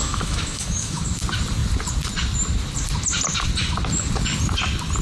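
Small wood campfire crackling, with sharp pops at irregular intervals over a low steady rumble.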